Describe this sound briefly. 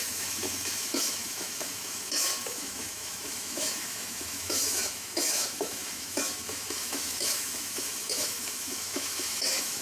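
Metal spatula stirring and scraping tomatoes, onions and spices frying in oil in a metal wok.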